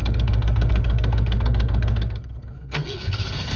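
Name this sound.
car engine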